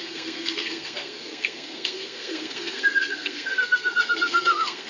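Racing pigeons cooing at the loft, a low wavering murmur throughout. About two and a half seconds in, a small bird gives a quick two-second trill of high notes that fall slightly in pitch, the loudest sound here; faint light clicks scattered throughout.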